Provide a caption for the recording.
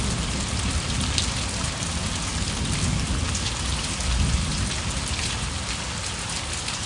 Sound effects > Natural elements and explosions
February rainstorm. Sound of rain and distant rolling thunder.